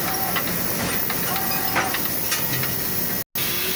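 Steady hiss of air and machinery in a foundry moulding shop around a pneumatic sand ramming machine, with faint clatter. The sound cuts out completely for a split second about three and a half seconds in.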